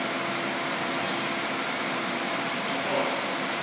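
Steady background room noise, an even hum with no distinct events, and a brief faint sound about three seconds in.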